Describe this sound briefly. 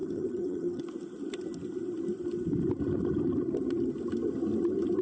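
Underwater sound during a scuba dive.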